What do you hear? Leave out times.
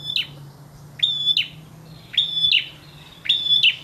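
Male ashy tailorbird (kept as a prenjak) calling.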